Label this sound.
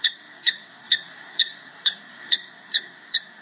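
cockatiel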